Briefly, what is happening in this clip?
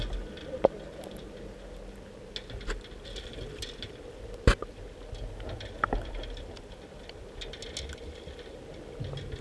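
Underwater sound through a submerged camera: a steady low hum with scattered sharp clicks and knocks.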